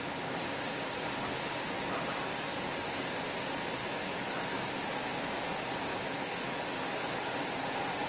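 Seattle Link light rail train running, heard from inside the car: a steady rushing noise of the moving train. A higher-pitched note swells briefly near the end.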